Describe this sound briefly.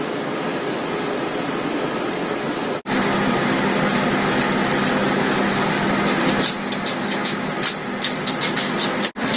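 Motorised 35mm film rewind bench running, large spools winding film from one to the other with a steady mechanical whir.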